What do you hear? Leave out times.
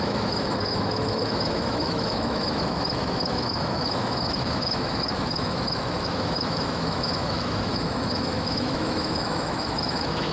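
Insects trilling in a steady high-pitched chorus, over constant low background noise.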